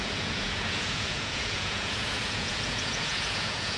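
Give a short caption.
Steam locomotive running, its exhaust chuffing in a slow even beat over a steady hiss of steam.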